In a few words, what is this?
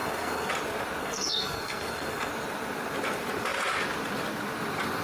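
wagtail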